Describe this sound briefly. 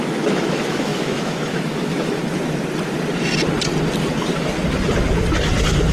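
Sea water washing and trickling among the rocks of a breakwater, with a few faint clicks.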